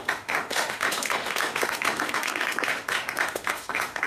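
Audience applauding: many quick, irregular hand claps, with single claps still easy to pick out.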